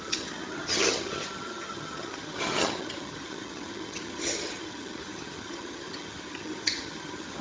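Someone eating with chopsticks: a few short mouth sounds of eating and a couple of sharp clicks of the chopsticks against the dish, over a steady hiss, with a soft thump near the end.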